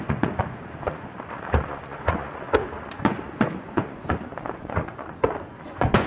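Aerial firework shells bursting in a rapid, irregular string of sharp booms, about three a second.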